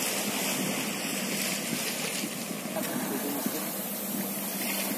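Small wooden fishing boat's engine running with a steady low hum, under wind on the microphone and choppy water.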